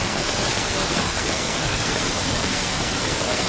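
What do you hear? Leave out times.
Steady rushing noise of a swollen, fast-flowing flash-flood torrent of muddy water sweeping past after a cloudburst.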